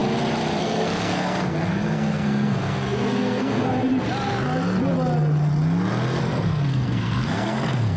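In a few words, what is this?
combine harvester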